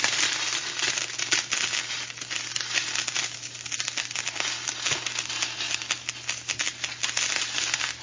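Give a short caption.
Breaded fish fillets frying in shallow oil in a nonstick skillet.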